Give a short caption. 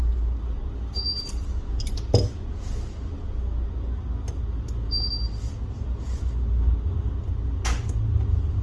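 Light handling noise of small-scale bench work on a phone: a few sharp clicks and taps over a low rumble.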